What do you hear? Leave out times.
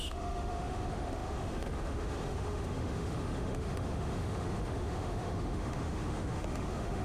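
The Yamaha R15 V4's 155 cc single-cylinder engine runs at a steady, even note while cruising, under a loud rush of riding wind on the microphone.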